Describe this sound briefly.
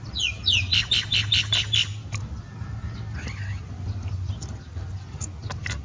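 A bird calling.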